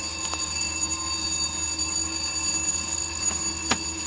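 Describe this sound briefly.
Remanufactured AEM-7 electric locomotive in distress.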